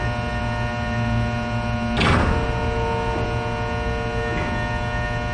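Steady electric hum of a small electric shunting locomotive standing, with a single sharp clunk about two seconds in.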